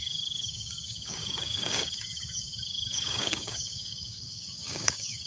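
Insects trilling in repeated pulsing phrases about a second long, with fainter higher chirps above. A few short rustles and clicks come from a woven plastic sack being handled, the sharpest about four and a half seconds in.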